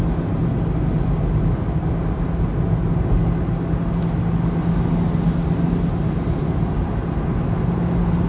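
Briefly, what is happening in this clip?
Steady road and engine noise heard from inside a car cruising on an expressway: a continuous low drone with tyre noise and a few faint clicks.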